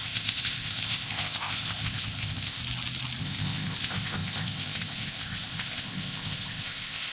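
Splash pad water jets spraying and spattering onto the wet pad, a steady hiss with a low hum underneath.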